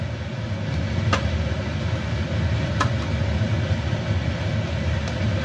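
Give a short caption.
Steady rumble of water at a rolling boil in a wok on a gas stove, with metal tongs clinking sharply against the wok several times as blanched pork ribs are lifted out.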